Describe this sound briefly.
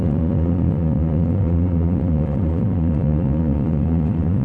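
Airbus A319 jet engines and airflow at climb power, heard inside the cabin over the wing.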